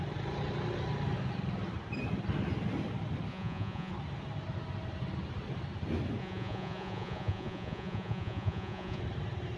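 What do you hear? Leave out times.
Motorcycle and car engines idling in stopped traffic, a steady low rumble.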